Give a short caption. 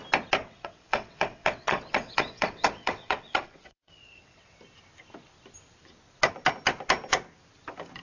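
Hammer tapping the handle of a wood chisel set against an old board, splitting the board apart.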